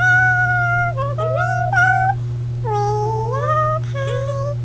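A human voice sped up into a high, squeaky chipmunk voice, with a long held note at the start and then shorter gliding syllables, over a steady low hum.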